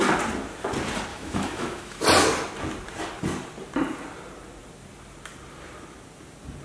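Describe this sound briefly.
Footsteps on an old bare wooden floor strewn with debris.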